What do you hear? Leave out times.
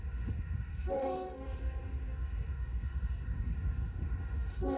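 Union Pacific diesel locomotive sounding its horn at a grade crossing: two short blasts.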